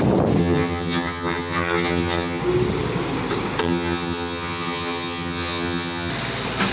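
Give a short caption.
Hitachi EX200 hydraulic excavator's diesel engine running steadily while the boom and bucket are worked.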